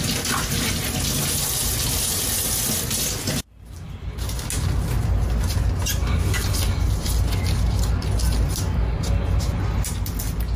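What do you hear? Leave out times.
Water running steadily from a tap into a sink, with scattered light clicks and knocks.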